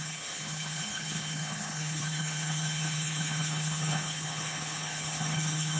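Desktop CNC machine's spindle motor starting abruptly and running steadily at the start of a job, the engraving bit spinning in the air before it plunges into the Mylar.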